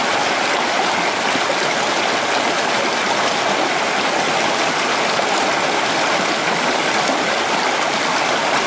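Steady rushing, gurgling water noise, even and unbroken.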